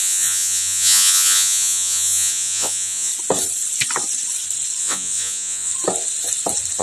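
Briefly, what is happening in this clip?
Food sizzling in hot oil in a metal wok while a spatula stirs and scrapes it.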